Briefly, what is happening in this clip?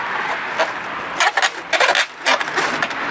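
Homemade dryer-vent brush, a toilet-snake cable with zip-tie bristles, scraping and rattling inside the dryer exhaust pipe as it is worked in by hand to loosen lint and dust. The sound is a steady rasping full of sharp clicks.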